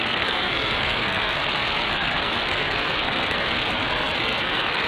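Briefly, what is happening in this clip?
Steady, loud rush of wind noise on an action camera's microphone while riding a motorcycle at motorway speed, an even hiss that drowns out any engine note.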